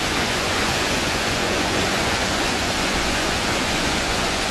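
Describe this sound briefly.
Waterfall in full spate, swollen with snowmelt, pouring into its plunge pool and the river below: a loud, steady rush of water.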